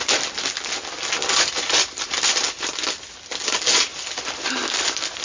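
Colourful wrapping paper and tissue paper crinkling and tearing as a gift-wrapped parcel is opened by hand, in irregular rustles with a few louder, sharper crackles.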